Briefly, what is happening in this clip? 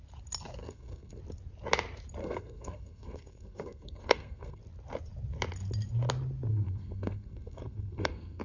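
Close-miked biting and chewing of a crumbly white chunk topped with soft grey paste.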